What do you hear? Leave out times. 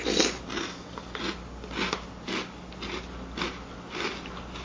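Close-up crunching and chewing of a mouthful of Reese's Puffs cereal, with a metal spoon clicking and scraping against a plastic bowl.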